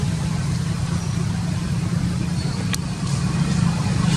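Steady low engine hum, with one sharp click about two and a half seconds in.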